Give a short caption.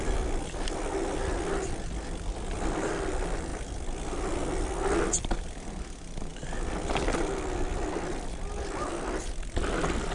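Mountain bike riding down a dirt trail: knobby tyres rolling over packed sand and dirt, with steady wind buffeting the microphone.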